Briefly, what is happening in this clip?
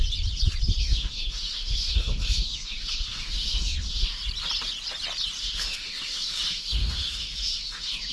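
A chorus of many small birds chirping and twittering without a break.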